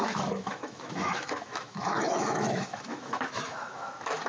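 A dog making vocal sounds in a few short bursts, the first the loudest, with a couple of sharp knocks near the end.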